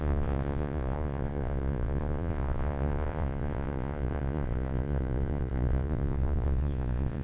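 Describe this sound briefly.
Steady, loud wind rush on the microphone of a moving Honda CRF dirt bike, with the bike's engine running beneath it.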